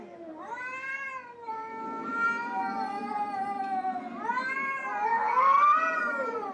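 Domestic cats yowling at each other nose to nose: long, drawn-out wailing calls that rise and then slowly fall in pitch, one after another, the loudest near the end. Such yowling is a cat's warning in a tense face-off.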